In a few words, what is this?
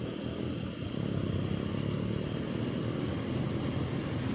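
vehicle engine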